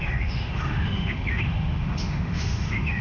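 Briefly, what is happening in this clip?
Small birds chirping and twittering on and off over a steady low rumble of outdoor background noise.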